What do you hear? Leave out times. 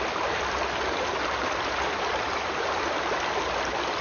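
A creek running steadily: an even, unbroken rush of flowing water.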